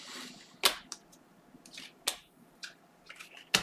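Glossy chromium Mosaic football cards being slid one by one from the front to the back of a hand-held stack: a handful of sharp, irregular clicks and soft card-on-card slides, the loudest click near the end.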